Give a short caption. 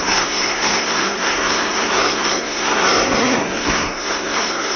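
Steady rubbing sound across a surface.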